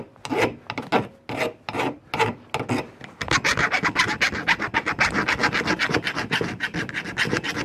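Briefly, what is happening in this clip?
Angle grinder cutting through a steel PTO driveshaft tube.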